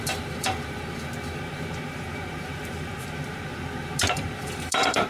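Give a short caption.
Metal cooking pans clanking as they are set down on a gas stove's burner grates.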